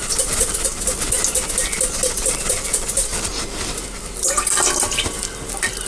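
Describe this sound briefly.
Water draining from wet newspaper paper-mâché pulp pressed in a mesh sieve, falling into an enamel pot.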